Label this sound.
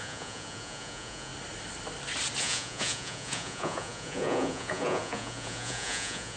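handling noise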